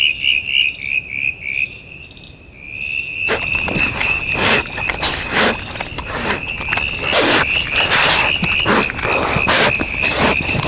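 A young Tasmanian devil chewing and tearing at a roadkill carcass, with irregular crunches, cracks and rustles in the leaf litter starting about three seconds in; the loudest crack comes about seven seconds in. Behind it, a steady high trill made of fast pulses, fainter for a moment before the chewing starts.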